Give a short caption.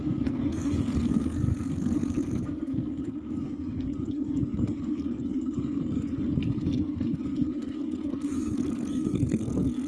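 Wind buffeting the microphone with road rumble while riding a bicycle along a rough lane: a loud, steady, gusty low rumble.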